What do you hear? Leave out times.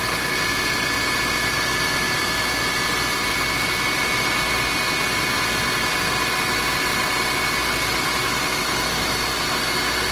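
CNC milling machine running a program.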